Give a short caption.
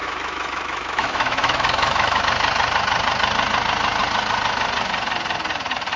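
Small electric motor of a miniature DIY toy tractor whirring steadily.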